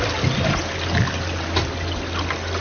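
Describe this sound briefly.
Water lapping and splashing against the side of a small boat.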